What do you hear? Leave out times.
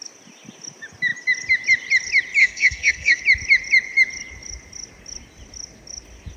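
Osprey calling.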